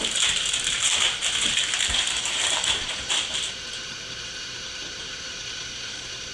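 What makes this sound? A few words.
packaging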